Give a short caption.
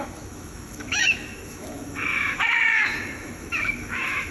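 Macaw calls.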